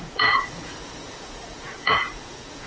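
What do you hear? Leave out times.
Metal spoons clinking while coconut macaroon batter is scooped into paper cups in a muffin tin.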